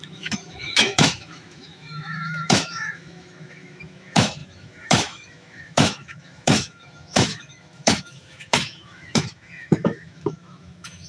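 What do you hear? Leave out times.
Heavy meat cleaver chopping into a beef head.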